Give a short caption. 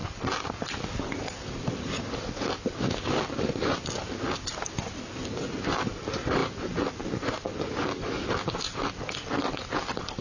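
Shaved ice with matcha powder being bitten and chewed: dense, irregular crunching with sharp cracks throughout.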